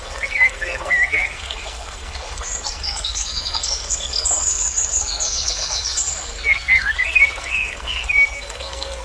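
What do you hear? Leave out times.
Birds chirping outdoors.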